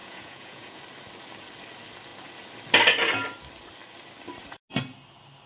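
Chicken cooking in a thick Chettinad masala in a pot, with a low steady sizzle. About three seconds in comes a short, louder burst of stirring and sizzling, and a smaller one near the end.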